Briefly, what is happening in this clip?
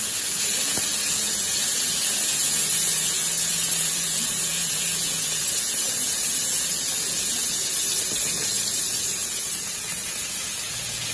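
Steady sizzling hiss of a freshly roasted tomahawk steak and its fat and juices on the plate.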